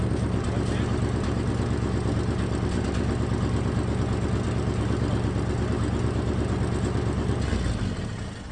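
1940 Cadillac Series 72's flathead V8 running steadily in gear, turning the jacked-up rear wheels to break loose a clutch disc stuck to the flywheel after years parked in first gear. The engine sound dies away about seven and a half seconds in.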